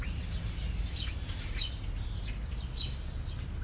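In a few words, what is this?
bird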